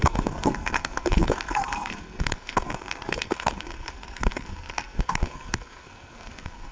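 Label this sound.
knocking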